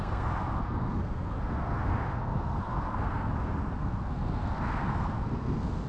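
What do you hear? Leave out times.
Car driving through town traffic: a steady low rumble of road and wind noise.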